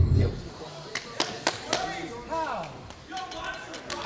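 Indistinct voices of people around an MMA cage, not the commentary, with a low thud at the very start and a quick run of four sharp clicks about a second in.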